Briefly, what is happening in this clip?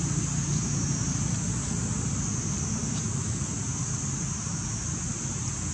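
Steady outdoor background noise: a low, even hum under a constant high-pitched hiss, with a few faint ticks.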